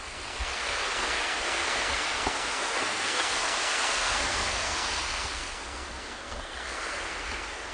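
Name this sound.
sliding camera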